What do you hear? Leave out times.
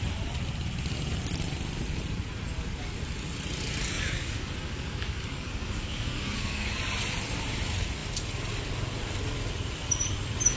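Steady low rumble of a car driving slowly, its engine and tyre noise continuous, with a few faint clicks.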